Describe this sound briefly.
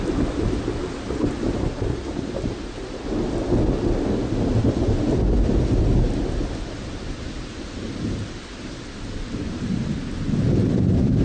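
Thunderstorm: steady rain with rolling thunder.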